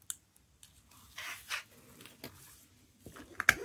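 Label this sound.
plastic film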